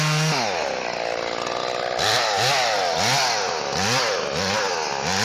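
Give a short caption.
Two-stroke chainsaw run hard.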